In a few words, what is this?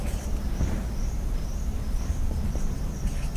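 marker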